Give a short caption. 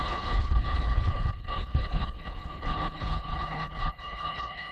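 Dutch level-crossing bell ringing in a fast, steady pulse.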